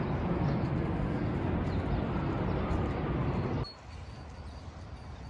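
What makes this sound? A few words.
ambient noise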